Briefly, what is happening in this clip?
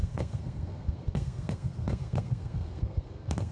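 Japanese aerial firework shells bursting in rapid succession.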